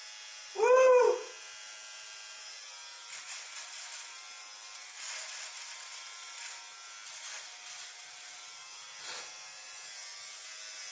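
Small electric trimmer buzzing steadily against a moustache, switched off shortly before the end. About half a second in, a short loud cry that rises and falls in pitch cuts across the buzz.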